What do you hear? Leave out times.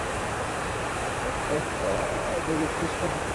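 Steady rush of water from a pond's spray fountain.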